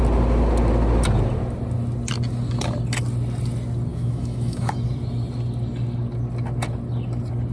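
Hayward HeatPro pool heat pump running with its contactor held in by hand: a deep machine hum that cuts off about one and a half seconds in when the contactor is released. A lighter steady hum stays on, with a few sharp clicks of tools against the unit.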